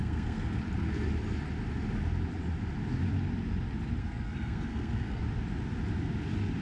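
Steady street noise of a busy city avenue, mostly a low traffic rumble with a fainter hiss above it and no single sound standing out.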